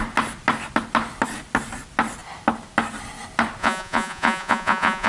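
Chalk striking and tapping on a blackboard while equations are written: a rapid, irregular run of sharp clicks, about five a second.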